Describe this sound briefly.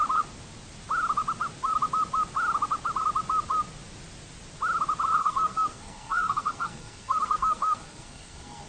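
Zebra doves (perkutut) cooing: about six bursts of rapid, stuttering coo notes, one of them longer, with short pauses in between.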